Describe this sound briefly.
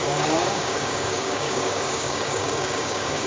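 Steak and squash sizzling steadily on a small indoor electric grill, with a fan running steadily underneath to clear the smoke.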